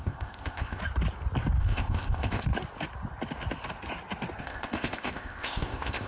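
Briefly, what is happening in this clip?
A horse's hoofbeats cantering on grass turf, with a low buffeting rumble that swells several times.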